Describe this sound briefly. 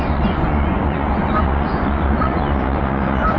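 Woodland birds singing and chirping, many short calls overlapping, over a steady low rumble.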